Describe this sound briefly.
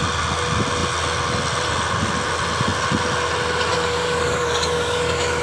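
Kubota M6040 tractor's four-cylinder diesel engine running steadily under load while pulling a disc plow through dry field soil.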